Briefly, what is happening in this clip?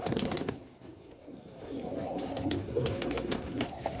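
A flock of domestic pigeons cooing continuously, many calls overlapping.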